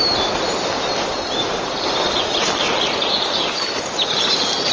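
Songbirds chirping in short high notes, with footsteps and the rustle and snap of dry litter and twigs underfoot, clearest in the second half.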